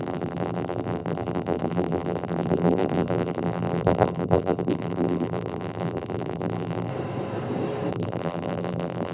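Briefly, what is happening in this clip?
Kintetsu 9020 series electric train running, its Mitsubishi IGBT-VVVF inverter and traction motors whining in thin tones that rise slowly in pitch as it gathers speed. Steady wheel and rail noise runs underneath, with a few sharp clacks over rail joints.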